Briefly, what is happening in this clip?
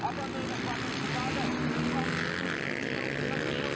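Dirt bike engines revving up and down as motorcycles race on a dirt track, the pitch rising and falling with the throttle.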